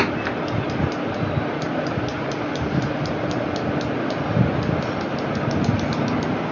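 Paintbrush handles tapped against each other to spatter white paint: a run of light, irregular clicks, several a second, with one sharper knock about a quarter second in.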